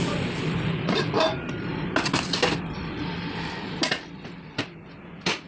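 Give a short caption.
Kitchen items clinking and knocking, including a metal container lid, with a plastic bag rustling.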